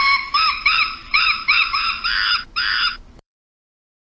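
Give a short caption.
A primate's call.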